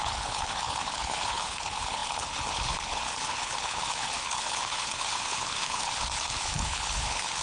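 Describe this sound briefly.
Dense crackling and ticking from a creeping pahoehoe lava flow and its cooling crust as it engulfs a food can, with irregular low gusts of wind on the microphone.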